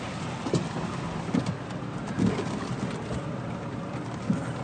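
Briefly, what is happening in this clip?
Off-road 4x4 driving slowly over a rough, rocky dirt track: a steady rumble broken by repeated knocks and jolts from the bumpy ground.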